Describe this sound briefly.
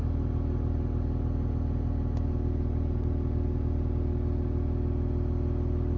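Cummins QSL9 inline-six marine diesel engine running steadily at low idle, about 800 RPM, under a light load.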